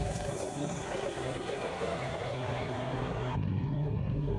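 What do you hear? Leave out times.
AH-64D Apache Longbow attack helicopter flying past, the steady beat of its rotor and the whine of its twin turboshaft engines. The pitch sweeps down as the helicopter passes, several times over, with sudden jumps between passes.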